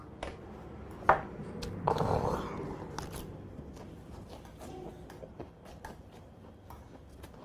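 Clinks and taps of a glass and tableware on a dining table, the sharpest about a second in, followed by a short breathy rush and then fainter scattered clicks of eating.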